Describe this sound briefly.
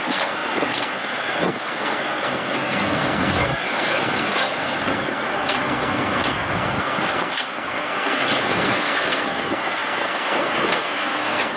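Caterpillar 312C hydraulic excavator's diesel engine running steadily under load while it digs, with frequent sharp metallic clanks and knocks from the bucket, arm linkage and tracks.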